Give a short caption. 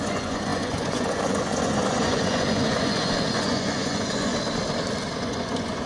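Modified Power Wheels ride-on toy driving on concrete, its hard plastic wheels rolling and its two Traxxas 775 electric motors, overvolted on 36 volts, running. It is a steady noise.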